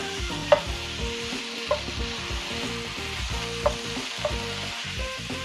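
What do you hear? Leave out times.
Mixed vegetables sizzling in oil and butter in a skillet as they are stirred with a wooden spoon. A few sharp clicks of the spoon against the pan sound over the steady sizzle.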